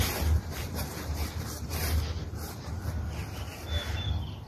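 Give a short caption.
Footsteps and rustling through tall grass, with wind rumbling on the phone's microphone.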